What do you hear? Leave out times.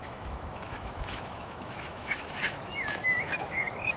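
Plastic bag crinkling in short spells as hands open it and squeeze marinated meat out of it.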